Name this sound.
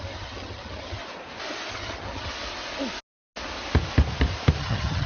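firework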